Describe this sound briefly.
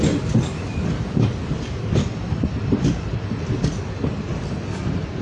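Moving passenger train heard from its open window: a steady rumble of wheels on track with irregular clacks over rail joints.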